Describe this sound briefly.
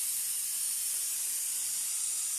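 Steady high hiss of compressed air from the atmospheric plasma surface-treatment nozzle on a CNC gasket dispensing machine, running as the head traces the part.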